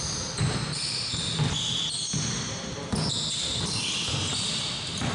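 Basketball game in progress: a ball bouncing on the court, with many short high-pitched squeaks and a steady background of hall noise.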